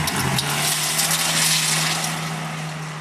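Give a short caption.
Rally cars driven flat out on gravel special stages, one pass after another, the first a Volvo 240. Each engine revs up and drops through gear changes, with gravel and tyre noise loud at times.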